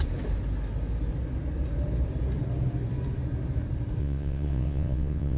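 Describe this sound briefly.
Steady engine and road rumble of a car moving slowly through city traffic, heard from inside the car, with voices talking in the background.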